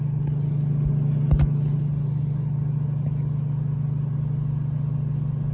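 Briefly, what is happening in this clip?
Steady low hum, unchanging throughout.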